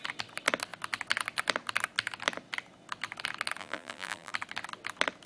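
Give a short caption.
AJAZZ AK870 mechanical keyboard: scattered single keystrokes and short runs of presses.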